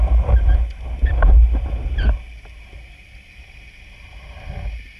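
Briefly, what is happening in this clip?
Muffled underwater water noise heard through a camera's underwater housing: a low rumble that swells and fades in several long surges, with scattered faint clicks.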